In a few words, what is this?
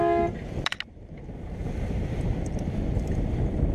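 boat horn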